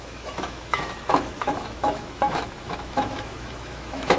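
Greens sizzling in a non-stick frying pan, with a series of light clinks, two or three a second, as the glass lid is set on and moved about on the pan.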